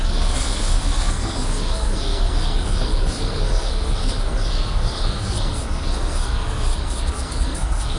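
Background ambience: a steady low rumble with frequent short, faint high chirps.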